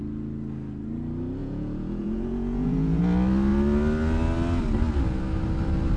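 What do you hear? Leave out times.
Honda VFR's V4 engine accelerating under throttle.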